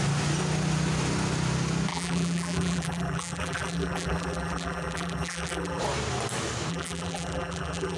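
Table tennis rally: the ball clicking sharply off paddles and the table at irregular intervals, over a steady low hum that fades about halfway through.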